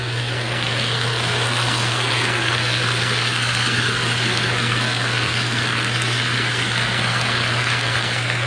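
N scale model freight train, led by a Kato Union Pacific FEF-3 steam locomotive, running past on the track: a steady hissing rattle of small metal wheels on the rails that swells as the cars roll close by and cuts off suddenly near the end, over a steady low hum.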